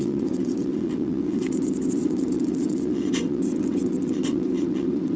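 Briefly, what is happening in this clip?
Pen scratching on paper on a clipboard in short, irregular strokes as a graph is drawn, over a steady low hum.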